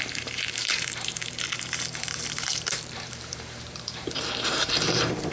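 Fingers pulling apart soft steamed cod roe, with scattered small ticks and two sharp clicks about a half and two and a half seconds in. Close-up chewing follows near the end.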